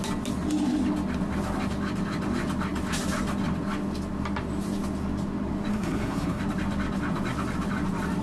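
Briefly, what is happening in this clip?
A long cake knife scraping and carving a soft sponge cake, with scattered light clicks and scratches, over a steady low background hum.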